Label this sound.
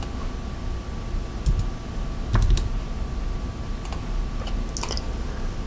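computer mouse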